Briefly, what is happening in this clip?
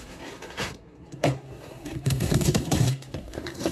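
Box cutter slicing through packing tape and plastic on a cardboard shipping box: scraping and crinkling, with a few sharp clicks and knocks.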